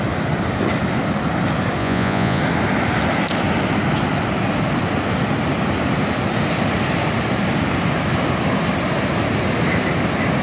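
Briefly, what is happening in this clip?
Steady wind and breaking surf, with wind rushing over the microphone.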